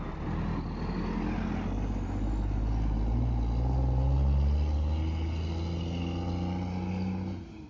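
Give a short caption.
Heavy diesel dump truck's engine pulling past close by under load, its note rising as it accelerates.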